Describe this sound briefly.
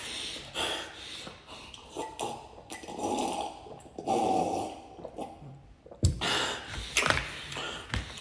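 A man's exaggerated eating and drinking noises: gulping from a glass.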